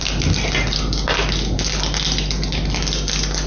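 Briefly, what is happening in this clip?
Mustard seeds, urad dal and fenugreek spluttering in hot oil in a wok: a steady scatter of small crackling pops.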